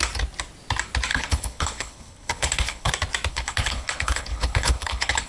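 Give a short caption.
Fast typing on a computer keyboard: a quick, dense run of key clicks, broken by a few short pauses.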